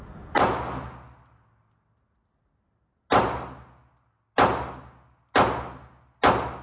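Six shots from a 9mm Glock pistol, each followed by a short ringing echo. The first comes about half a second in and the next nearly three seconds later, as in slow aimed fire. The rest come about one a second and quicken near the end.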